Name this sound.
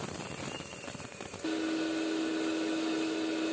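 blender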